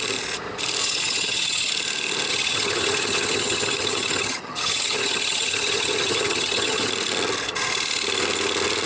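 D-Way parting tool cutting into spinning poplar on a wood lathe, parting the foot of a hollow form off its glue block: a steady scraping hiss from the cut over the lathe's running hum. The cut stops for an instant three times.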